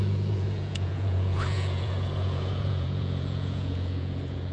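A bass boat's motor running steadily at a constant pitch, with a couple of faint clicks.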